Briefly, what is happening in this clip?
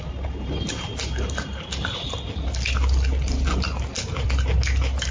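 Close-miked eating sounds of a person eating rice, omelette and raw onion by hand: chewing with crunchy bites and many small wet clicks and smacks. A low steady hum lies underneath.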